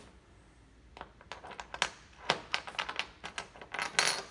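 Quick-release tie-down lug being fitted into a metal deck track: a rapid run of sharp metallic clicks and clinks, starting about a second in and densest near the end.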